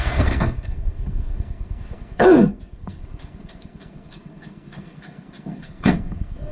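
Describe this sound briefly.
Metal engine parts (pushrods and a rocker-arm assembly from a dismantled marine diesel) clinking and clattering as they are handled in a basin: a string of sharp knocks and ringing metal strikes.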